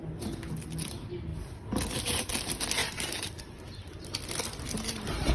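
Plastic packaging crinkling and rustling as a large wrapped canvas is handled and moved, in small irregular crackles.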